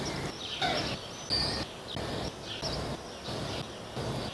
Vallecas, Madrid - Fibonacci Flash-Forward [F(0)-F(11)] #WLD2018
Acoustic Mirror: Fibonacci Flash-Forward [F(0)-F(11)] #WLD2018 ---
Go out on a soundwalk. Listen. Walk. Make your steps follow a
Fibonacci sequence. Listen to your steps. Listen to the
numbers. Listen a few steps ahead into the future. Walk a few steps
ahead into the future.
Madrid, Spain, 18 July 2018, 10:24